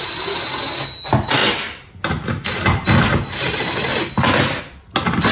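Cordless impact driver running bolts into a plastic engine splash shield, in several short runs with a couple of sharp clicks between.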